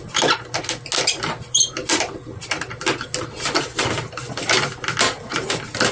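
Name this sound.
screwdriver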